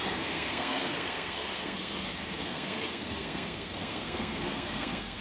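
Pressure-washer jet spraying water onto a car's wheel and tyre: a steady hiss.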